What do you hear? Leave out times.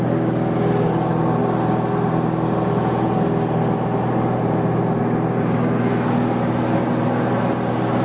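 Small airplane's engine and propeller running steadily at high power, a loud, even drone whose pitch does not change.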